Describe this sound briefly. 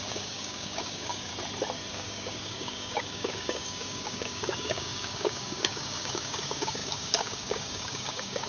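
Water trickling and splashing back into a pond from an air-driven airlift filter, with many small irregular drips and bubble pops.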